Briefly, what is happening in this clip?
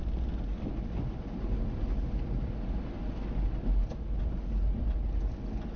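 A car driving on a rain-soaked road, heard from inside: a steady low engine and road rumble with tyre hiss that swells and eases.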